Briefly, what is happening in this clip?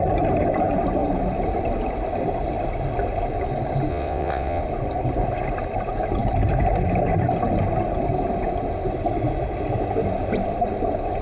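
Scuba diver breathing through a regulator underwater.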